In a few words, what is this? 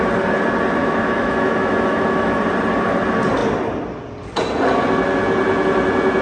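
lathe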